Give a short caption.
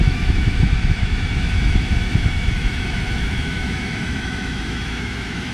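Mabru SC17C self-contained marine air conditioner running, its blower pushing air out through the supply duct. A steady rush of air with several steady high whines.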